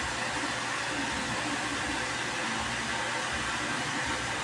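Steady, even background hiss, like a fan or air blowing, with no distinct events.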